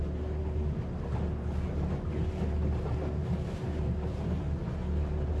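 Motorboat under way: a steady engine drone mixed with water rushing past and wind on the microphone.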